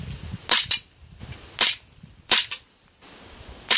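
FNX-45 gas blowback airsoft pistol firing a string of sharp pops: about five shots, irregularly spaced, some heard as quick doubled cracks.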